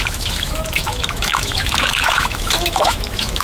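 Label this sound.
water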